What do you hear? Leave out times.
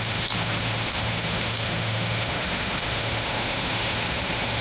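Mukata pan of pork and broth on a charcoal stove sizzling steadily.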